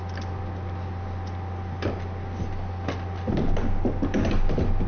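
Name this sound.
kayak gear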